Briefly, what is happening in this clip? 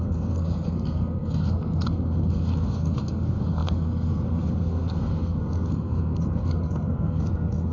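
A cat crunching and chewing dry kibble from a bowl, with scattered crisp crunches.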